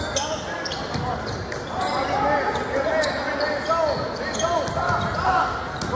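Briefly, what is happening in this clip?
Basketball game in a gymnasium: a basketball bouncing on the hardwood floor amid crowd voices, the sound echoing in the large hall.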